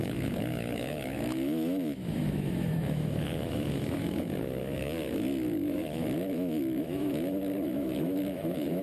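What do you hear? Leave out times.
On-board sound of a motocross bike's engine at race pace, revving up and dropping back over and over as the rider shifts and goes on and off the throttle through the track. Wind rushes over the microphone.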